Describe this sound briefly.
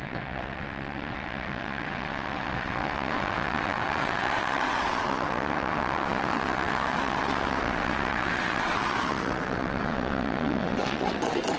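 Two-car Tatra tram passing on street track.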